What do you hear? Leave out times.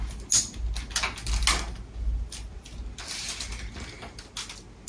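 Lego plastic parts of a brick-built model machine gun clicking and rattling as it is handled, with irregular light clicks and a few sharper snaps.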